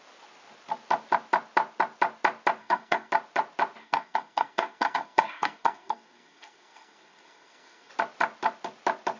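The back of a kitchen knife blade knocking rapidly on a raw pork chop on a cutting board to tenderize it, about five quick knocks a second. Two runs of knocking, with a pause of about two seconds between them.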